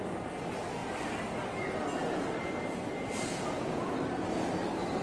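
Steady rumbling noise with indistinct voices in the background.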